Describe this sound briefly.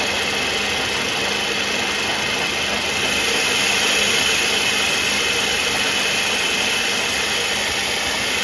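CNC milling machine spindle running with an Accusize indexable carbide countersink cutting aluminium.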